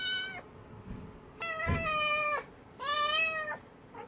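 Two-month-old kitten meowing repeatedly: four separate meows, each under a second long, about a second apart, the last starting near the end.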